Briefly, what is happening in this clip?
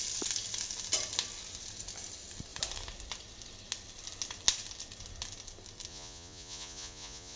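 Green chillies sizzling as they fry in oil in a metal kadai, with a steel spatula scraping and clicking against the pan as they are stirred.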